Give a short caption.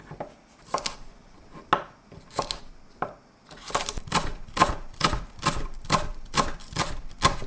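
Kitchen handling sounds.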